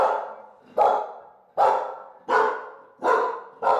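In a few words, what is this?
dog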